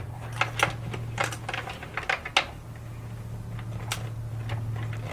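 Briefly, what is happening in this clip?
Wires and a hose being handled and pressed into the plastic retaining clips on a washing machine's control module.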